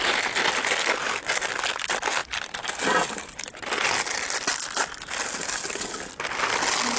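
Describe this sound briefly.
Plastic Maggi instant-noodle wrappers crinkling loudly as they are torn open and emptied by hand, with short pauses between handlings.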